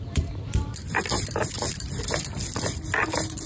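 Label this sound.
grinding stone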